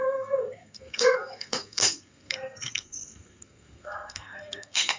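Plastic housing of a Bluetooth neckband's control unit being pressed shut by hand, giving a few sharp clicks as its parts snap into place, the loudest about one and a half seconds in and another about a second before the end.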